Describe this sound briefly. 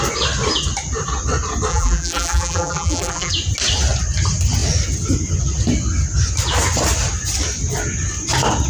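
Labrador dog moving about on a tiled floor: faint scattered clicks and taps over a steady low hiss.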